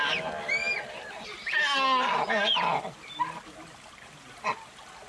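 Proboscis monkey calls: a short call at the start, then a louder, longer wavering call about two seconds in, followed by a quieter stretch.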